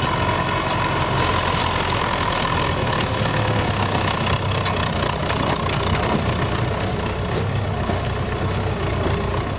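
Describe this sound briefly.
Belarus MTZ-82 tractor's four-cylinder diesel engine running steadily under load as it pulls a mounted plough through frozen ground.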